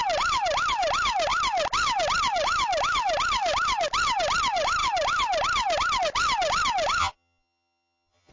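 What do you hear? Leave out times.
Ambulance siren in a fast yelp.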